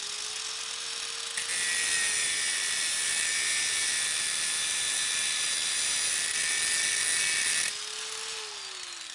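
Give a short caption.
Hand-held angle grinder grinding through the steel weld bead that joins a microwave oven transformer's base to its laminations: a steady motor whine under a loud, hissing grind.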